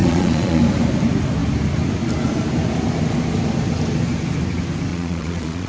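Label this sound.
ambient noise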